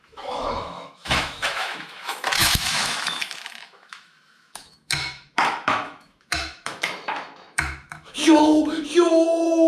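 Plastic push pins clattering onto a tabletop: a dense rattle of many small hits for a few seconds, then single clicks as more pins land. Near the end a man makes a drawn-out vocal exclamation.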